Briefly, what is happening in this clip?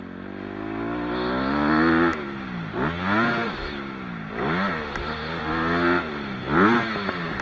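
Motocross bike engine revving hard and dropping off over and over as the rider opens and closes the throttle through the gears around the track.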